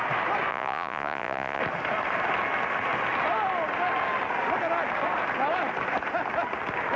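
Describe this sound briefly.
Studio audience laughing, cheering and clapping.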